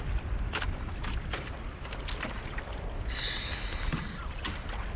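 Wind on the microphone and water lapping against a plastic sit-on-top kayak on the open sea, with scattered small knocks and clicks from the hull and fishing gear. A brief hiss of water about three seconds in.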